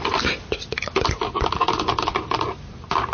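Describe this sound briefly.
Speed tapping with the fingertips close to the microphone: a fast, dense patter of taps that stops briefly several times.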